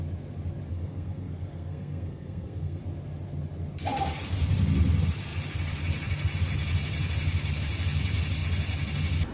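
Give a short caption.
Industrial paddle mixer for PVC ball material running with a steady low motor hum. The sound changes abruptly several times.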